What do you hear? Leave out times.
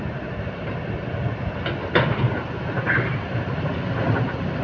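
Hydraulic excavators' diesel engines running steadily under load at close range.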